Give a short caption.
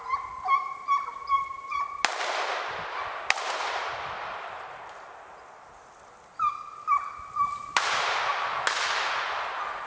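A pack of Russian hounds baying in full cry on a hare's trail. Four shotgun shots cut through it.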